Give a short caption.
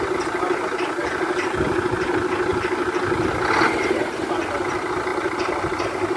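Heavy skip-loader truck's diesel engine idling steadily.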